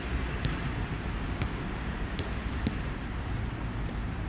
Raglan St, Waterloo NSW, Australia - Basketball
Basketball on Raglan Street. Recorded with a Zoom pro mic.
New South Wales, Australia, 10 July, ~19:00